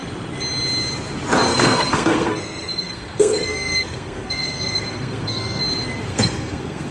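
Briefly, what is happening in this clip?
Aluminium baking tray scraping and clattering against the metal door and rails of a commercial deck oven as it is slid in and out, with several sharp knocks.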